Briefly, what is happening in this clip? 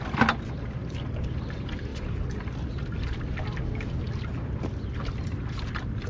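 Steady low outdoor rumble of wind on the microphone and harbour background, with scattered light clicks.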